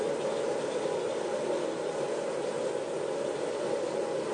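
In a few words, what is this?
running tap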